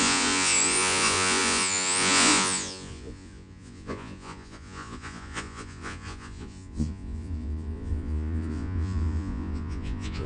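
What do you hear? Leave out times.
A motor vehicle passing close by.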